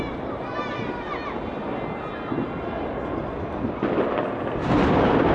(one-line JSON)
{"title": "NEW YEAR Fireworks 1800-078 Lisboa, Portugal - 2021 NEW YEAR Fireworks", "date": "2020-12-31 23:53:00", "description": "New year 2021 fireworks. Recorded with a SD mixpre and a AT BP4025 (XY stereo).", "latitude": "38.76", "longitude": "-9.12", "altitude": "95", "timezone": "Europe/Lisbon"}